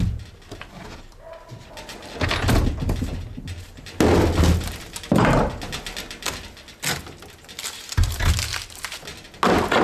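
A cut-out piece of rotted floor decking being pried and broken loose by hand: a series of about six loud cracks and thumps, one to two seconds apart, as the board splits and knocks against the framing.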